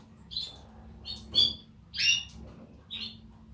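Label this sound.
canary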